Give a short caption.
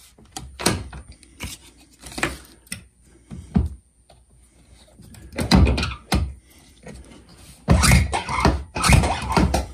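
Underpinning machine clamping and driving V-nails into a glued pine corner joint of a strainer back, giving a series of sharp knocks in bunches, with the wood pieces being knocked and shifted into place between them.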